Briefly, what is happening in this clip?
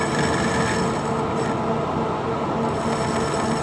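Metal lathe running steadily, with its cutting tool working in the bore of a gear spinning in the chuck.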